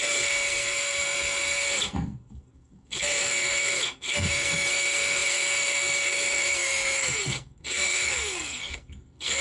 Sound effects > Objects / House appliances
TOOLPowr-Samsung Galaxy Smartphone, CU Hammer Drill, Start, Run, Stop, Various Nicholas Judy TDC
A hammer drill starting, running and stopping various times.
hammer-drill, Phone-recording, run, speed, start, stop, various